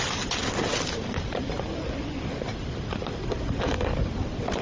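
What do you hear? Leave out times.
Product packaging being handled: paper and a cardboard box rustling and crinkling, with scattered light clicks and knocks as plastic containers are lifted out.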